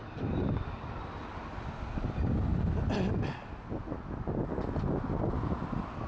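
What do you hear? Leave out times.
Road traffic going by.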